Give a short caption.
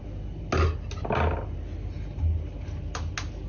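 Cake server scraping against a baking tin and cake pieces being lifted out and set on a glass plate.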